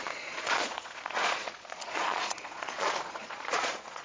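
A hiker's footsteps on the sandy, gravelly floor of a dry wash: about six steady steps, one roughly every 0.7 seconds.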